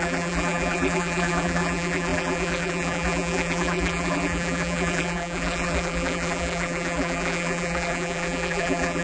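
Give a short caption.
Escorts tractor's diesel engine running steadily under load while pulling a disc plough through the soil.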